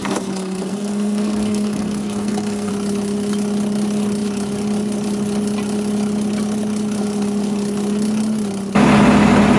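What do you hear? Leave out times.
Fishing boat's engine and hydraulic net hauler running with a steady hum while the net is hauled aboard.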